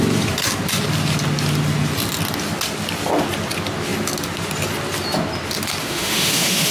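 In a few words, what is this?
mortar and pestle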